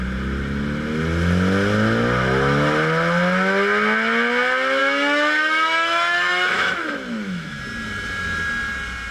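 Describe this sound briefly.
Kawasaki ZX14R's 1441 cc inline-four at full throttle: two long pulls rising steadily through the revs, each dropping off sharply as the throttle shuts, with a quieter stretch between them.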